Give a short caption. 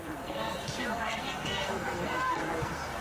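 Indistinct voices calling out and talking on a soccer field, over steady outdoor background noise.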